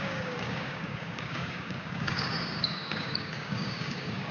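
Basketball game in a large gym hall: the ball bouncing and sneakers squeaking on the court, with a cluster of high squeaks about two to three seconds in.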